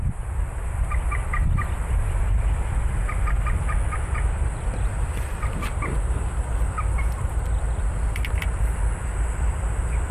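Wind rumbling on the microphone, with a bird's short chirps in a few quick runs of repeated notes. It starts after a brief silence.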